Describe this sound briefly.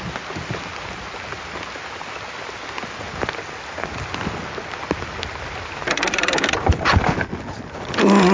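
Light rain pattering faintly and steadily on the river and boat.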